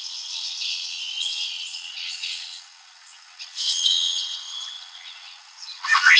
Redwing Blackbird - Miner's Marsh
A close-up field-recording of a red-winged blackbird in Miner's Marsh, Kentville, Nova Scotia. This file has been more heavily post-processed in iZotope RX than I typically do but there was a conversation nearby that spoiled the take. That said, the birdsong is very front and center and easy to extract if necessary.
Post cleanup in iZotope RX 7.